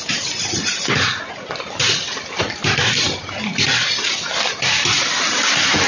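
Bamboo poles and wooden stakes knocking together at irregular intervals as a bamboo frame is handled and fitted, with rustling of leaves and brush between the knocks.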